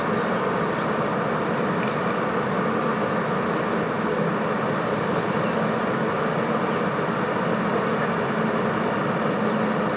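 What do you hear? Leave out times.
NSW TrainLink Xplorer diesel multiple unit standing and idling.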